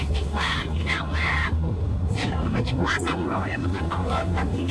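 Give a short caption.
A boat's motor runs steadily, with wind buffeting the microphone.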